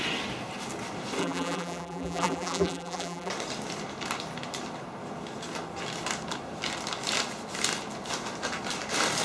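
Cardboard packaging being handled and a plastic bag crinkling as it is pulled off an object, with scattered small knocks; the crinkling is loudest near the end.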